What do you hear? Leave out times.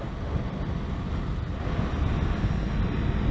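Wind rushing over a helmet-mounted microphone, with a motorcycle's engine and road noise underneath as the bike cruises steadily in fourth gear at about 40 mph.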